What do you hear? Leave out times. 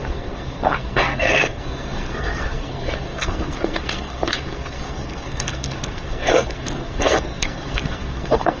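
Close-miked wet slurping and sucking as braised beef marrow is drawn out of the bone, with scattered mouth clicks and smacks.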